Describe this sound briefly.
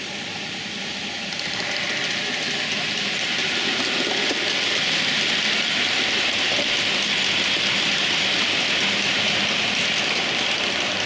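Model freight train rolling past on the layout's track.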